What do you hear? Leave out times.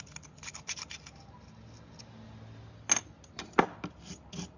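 Rusty steel hedge-shear blade clamped in a bench vise being scrubbed by hand with a wire brush.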